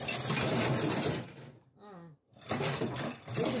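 Dry rice grains poured from a bag into a metal cooking pot, a dense rattling hiss of grains for nearly two seconds, then more after a short pause.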